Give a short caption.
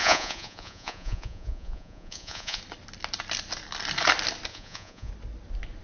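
Plastic trading-card pack wrappers crinkling and tearing as packs are opened, with the cards being handled. The sound comes as many short, irregular rustles.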